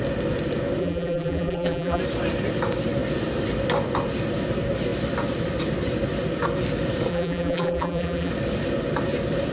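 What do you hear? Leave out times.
Chopped peppers, onion and garlic sizzling as they are stir-fried in hot oil in a stainless-steel wok over a gas wok burner, with a steady rush of noise throughout. A metal ladle scrapes and clinks against the wok now and then, as irregular sharp clicks that stand out above the sizzle.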